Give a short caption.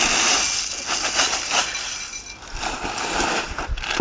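Corn flakes pouring from a cereal box's plastic inner bag into a bowl, the bag crinkling and the flakes rustling.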